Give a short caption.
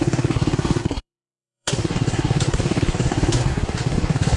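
Engine of the vehicle towing a wagon ride running steadily at an even pace, heard from one of the towed carts.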